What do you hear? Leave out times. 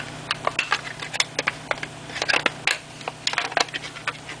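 Red plastic Raspberry Pi clamshell case being handled and pulled apart into its two halves: irregular sharp plastic clicks and scrapes.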